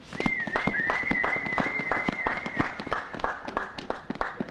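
Spectators clapping in a steady rhythm, about three claps a second, under a loud whistle held for about four seconds with a slight waver in its pitch.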